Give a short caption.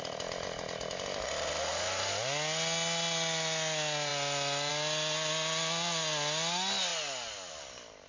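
Husqvarna 445 two-stroke chainsaw cutting through a log at full throttle.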